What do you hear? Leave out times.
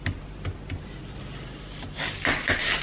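Chef's knife cutting an onion on a wooden cutting board: scattered light taps and handling clicks.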